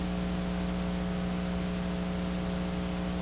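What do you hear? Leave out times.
Steady electrical mains hum with a row of buzzing overtones and constant hiss, unchanging throughout; no sound from the game itself comes through.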